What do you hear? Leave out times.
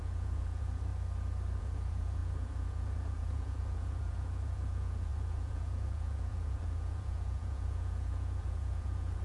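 Steady low hum with an even hiss: the background noise of the recording setup.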